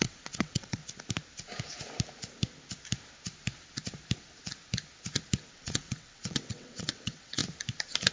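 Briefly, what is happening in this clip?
Fingertips coated with the sticky paste of a yōkai kemuri toy being pressed together and pulled apart right at a binaural dummy-head microphone.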